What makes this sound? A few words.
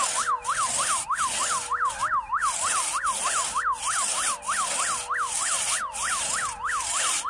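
hand saw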